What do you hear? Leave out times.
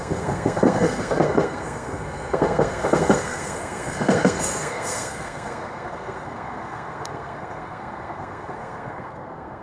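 NJ Transit ALP-46 electric locomotive and its coaches passing at speed.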